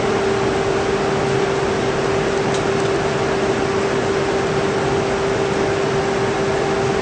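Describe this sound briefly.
Steady machinery hum of a large industrial hall, a constant mid-pitched drone over an even rushing noise that does not change.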